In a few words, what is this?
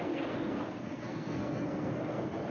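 roller coaster train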